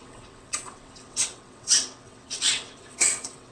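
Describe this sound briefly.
Short, wet sucking and smacking mouth sounds as a man works corn kernels out of his bottom teeth with his tongue and finger.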